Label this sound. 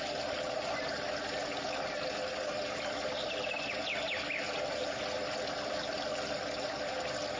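water and bird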